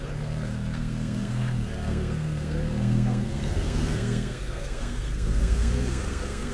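A car engine running close by, a low steady rumble that swells and is loudest about five and a half seconds in, as the car passes slowly.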